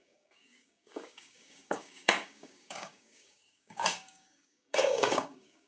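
Light knocks and clinks of glassware and kitchenware handled on a counter, then a louder cluster of knocks about five seconds in as the glass lid is set onto an electric cooking pot.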